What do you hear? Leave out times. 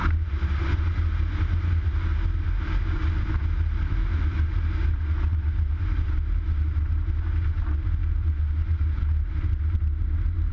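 High-wing single-engine light aircraft's piston engine and propeller running at low power as the plane rolls slowly after landing: a steady low drone with wind rush over the strut-mounted microphone.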